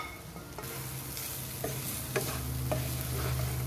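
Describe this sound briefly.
Wooden spatula scraping and knocking in a nonstick pot as shredded boiled chicken is stirred into frying onion and spices.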